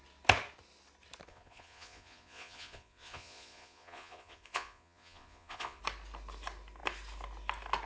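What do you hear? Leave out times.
Hard plastic panels of a Napolly locker cabinet being handled and fitted: scattered clicks, knocks and rustling.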